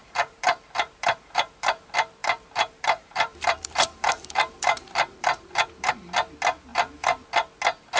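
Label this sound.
ticking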